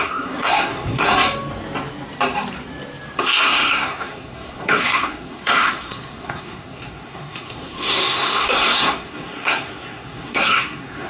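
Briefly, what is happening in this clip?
Metal spoon and fork scraping and clinking on a ceramic plate, gathering up the last of the food. It is a string of sharp clinks with a few longer scrapes.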